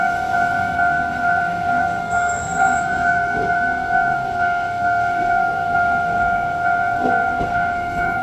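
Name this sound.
train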